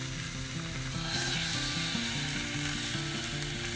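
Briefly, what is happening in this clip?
A block of pork leg sizzling as it sears in a dry pot with no oil, its surface browning, with a few sharp clicks along the way.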